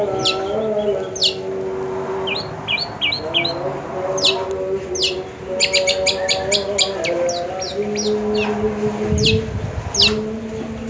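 Long-tailed shrike singing: quick series of sharp, high, downward-sweeping chirps, densest about six to seven seconds in, over lower drawn-out tones.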